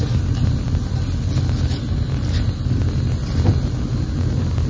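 Metal screw lid being turned onto a glass mason jar, with a few faint clicks, over a steady low outdoor rumble.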